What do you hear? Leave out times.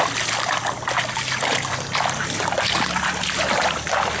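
Footsteps wading through shallow floodwater.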